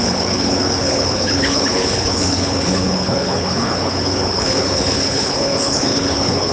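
Insects, a cricket chorus, trilling steadily on one continuous high tone. Soft, low held notes change pitch underneath every second or so.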